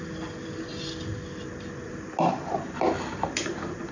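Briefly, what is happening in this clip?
Knife blade scraping faintly around the inside rim of an aluminium pot, loosening a set layer of cream from the sides.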